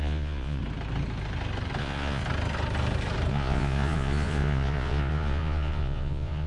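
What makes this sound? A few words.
jeep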